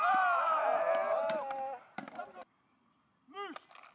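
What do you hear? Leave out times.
A group of voices yelling a long, drawn-out battle cry.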